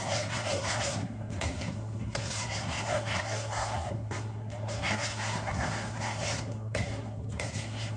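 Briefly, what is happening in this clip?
Metal spoon stirring and scraping around a metal pan of thick Cajun sauce: a continuous rasping scrape broken by a few brief pauses, over a steady low hum.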